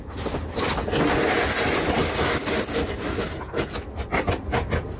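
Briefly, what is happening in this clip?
Paper microwave-popcorn bag crackling and rustling in the hands as it is handled and pulled open, with many small irregular crinkles and clicks.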